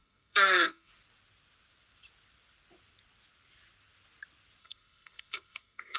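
One short spoken syllable about half a second in, falling in pitch, then a pause of faint hiss with a few small clicks near the end.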